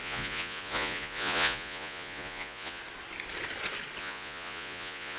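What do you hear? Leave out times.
Rustling and crackling of dry leaf litter and undergrowth as a person moves through forest.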